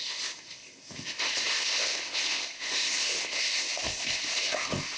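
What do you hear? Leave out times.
Cooked spinach mixture being scraped out of a pan into a bowl.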